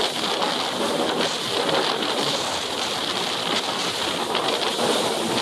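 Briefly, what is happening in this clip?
Steady rush of wind and water spray from a jet ski under way.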